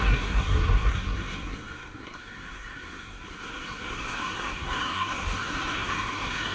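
Off-road vehicle engine running under throttle, easing off about one and a half seconds in and then building back up steadily, with heavy low rumble.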